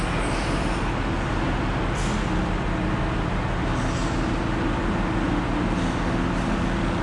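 Steady loud machinery drone with a low hum running underneath, and a few faint short hisses now and then.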